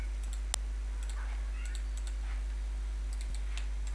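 A single sharp computer-mouse click about three-quarters of a second in, over a steady low electrical hum.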